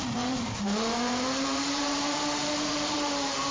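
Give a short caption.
BMW E30 rally car's engine revving hard as the car slides sideways through a bend, tyres squealing.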